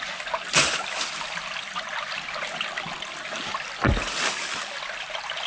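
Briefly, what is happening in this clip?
A shallow stream running over a stony bed.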